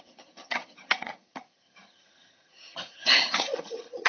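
Hard plastic tubes of a dog puzzle toy knocking in their frame as a husky noses them: a few sharp clicks, a short pause, then a longer clattering rattle near the end.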